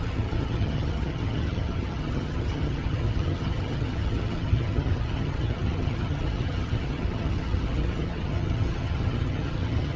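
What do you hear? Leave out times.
Parked semi truck's diesel engine idling: a steady low rumble with no change.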